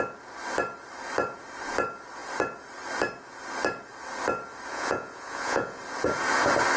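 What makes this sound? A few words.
hammer on anvil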